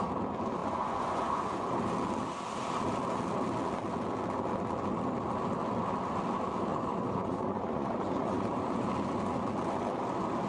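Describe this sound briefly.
Steady rush of wind over the microphone of a camera mounted on a radio-controlled sailplane in flight, muffled and dull.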